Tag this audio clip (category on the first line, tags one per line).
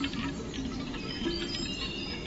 Soundscapes > Nature
artistic-intervention
data-to-sound
modified-soundscape
soundscape
alice-holt-forest
phenological-recording
nature